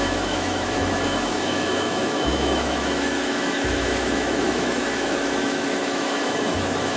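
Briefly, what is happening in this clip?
Pressure washer running steadily, its motor hum under the hiss of the water jet striking a steel gate.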